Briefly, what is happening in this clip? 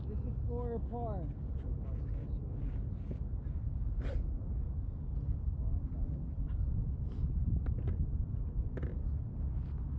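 Steady low rumble of wind on the microphone, with faint, distant voices that cannot be made out and scattered short knocks and clicks.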